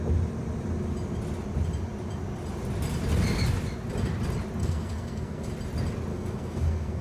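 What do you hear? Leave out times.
Inside a 2009 NovaBus LFS city bus under way: the diesel engine running with road noise, its note rising and falling as the bus speeds up and slows.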